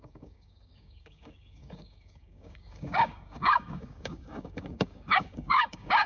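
Puppies barking during rough play: a quick run of about six short, high yaps starting about three seconds in, after faint scuffling and rustling.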